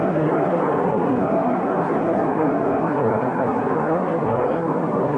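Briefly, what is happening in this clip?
Jet engines of a twin-engine widebody airliner on final approach, a steady rushing noise that slowly fades as the aircraft moves away.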